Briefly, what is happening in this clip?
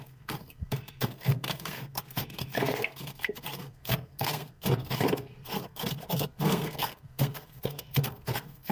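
Freezer frost crunching in a dense, irregular run of crisp crackles and clicks.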